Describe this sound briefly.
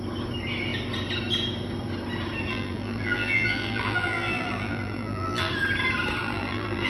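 Birds chirping and calling in bursts from a TV nature program's soundtrack, over a faint steady hum.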